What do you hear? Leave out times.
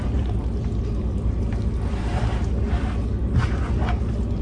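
A spoon stirring pasta salad in a bowl: a few short scrapes and clicks over a steady low hum.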